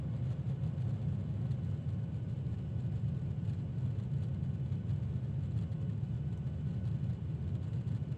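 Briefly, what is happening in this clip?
Steady low rumble of a Boeing 737-800's CFM56-7B engines and the airflow over the fuselage, heard inside the cabin over the wing during the climb after takeoff.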